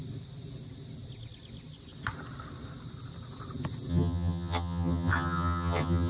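Plastic wiffle ball bat cracking against wiffle balls: a sharp crack about two seconds in and two more near the end, over a faint steady insect buzz.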